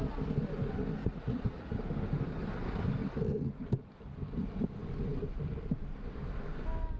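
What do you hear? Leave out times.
Car driving on a highway, heard from inside the cabin: a steady low engine and tyre rumble, with road and wind noise swelling at times. The sound drops away abruptly for a moment a few times.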